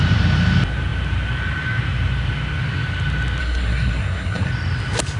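A 6-iron striking a golf ball on a tee shot: one sharp click about four and a half seconds in, over a steady low background rumble.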